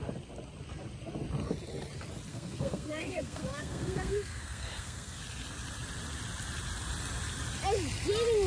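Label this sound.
fountain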